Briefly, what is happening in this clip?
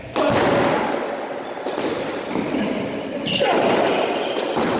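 Squash rally: rackets striking the ball and the ball smacking the court walls.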